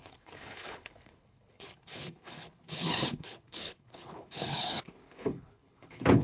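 Handling noise as foam insulation panels are fitted against the boat's hull: short rustling and scraping bursts, then a sharp thump against the plywood near the end.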